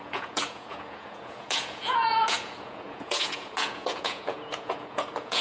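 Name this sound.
impacts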